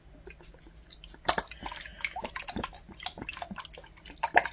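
Liquid aminos being poured over raw chicken quarters in a plastic zip-top bag: faint dripping and splashing, with scattered light clicks and crinkles.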